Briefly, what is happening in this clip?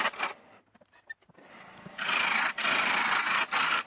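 A turning tool cutting a spinning wooden spindle on a wood lathe, a rough scraping of the cut as shavings peel off.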